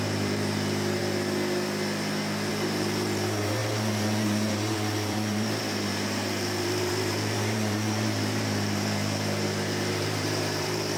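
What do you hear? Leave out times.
Backpack motorized mist-blower sprayer running steadily as it blows disinfectant mist, a constant engine drone that shifts slightly in pitch now and then.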